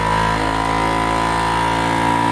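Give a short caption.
Countertop MEAT! vacuum sealer's pump running steadily with a humming tone, pulling the air out of a bag of sliced bacon.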